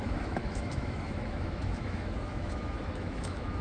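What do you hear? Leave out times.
Steady low engine rumble with a few faint high clicks.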